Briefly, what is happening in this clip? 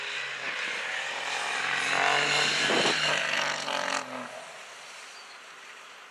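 Mega mud truck's engine revving hard as it powers through mud, its tyres throwing a heavy spray of mud.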